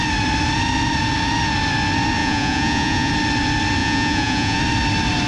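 FPV quadcopter's brushless motors and propellers whining at a fairly steady pitch, rising briefly near the end, over a low rush of air noise, heard close from the drone's onboard camera.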